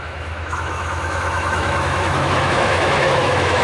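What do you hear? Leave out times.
A run of Irish Rail GM diesel locomotives passing at speed, one after another: a low, steady engine drone with the wheels running over the rails.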